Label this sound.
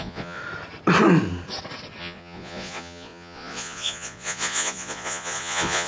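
plastic bag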